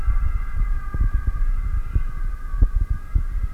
Soundscapes > Nature
STeDe tree ex macello 11.38am
Recorded with zoom H1 essential
Padova, FieldRecording